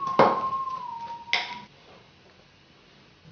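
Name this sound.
fork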